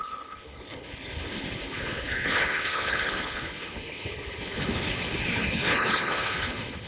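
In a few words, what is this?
steam locomotive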